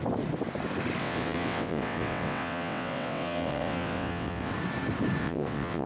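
Motor vehicle noise, with wind buffeting the microphone in gusts: a few low thumps near the start and again near the end.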